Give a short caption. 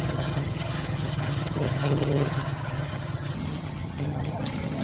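Small motorcycle engine running steadily as the bike rides along a dirt track.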